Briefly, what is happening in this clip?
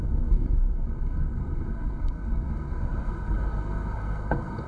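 Low wind and traffic rumble while riding a bicycle through city streets.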